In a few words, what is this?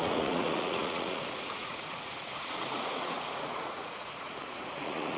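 waves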